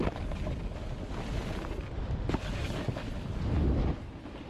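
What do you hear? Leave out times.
Wind rushing over the microphone and skis scraping and hissing over packed snow during a downhill run.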